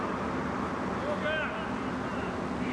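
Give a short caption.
Outdoor mini-football match ambience: a steady noisy hiss with distant shouts from players and spectators.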